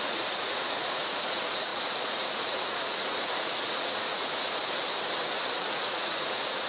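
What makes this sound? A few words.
river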